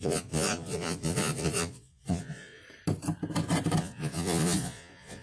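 Rapid, irregular clicking and clattering, like hard objects being handled, with a short pause about one and a half seconds in.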